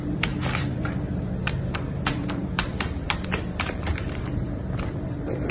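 Golden retriever puppy's claws clicking and tapping irregularly, a few times a second, as it paws at a tablet's glass screen and the hardwood floor, over a low steady hum.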